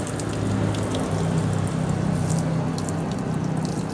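Water poured from an aluminium kettle splashing and pattering onto a dented plastic car bumper and the ground below, the usual way of heating and softening the plastic so the dent can be pushed out. A low steady hum runs underneath.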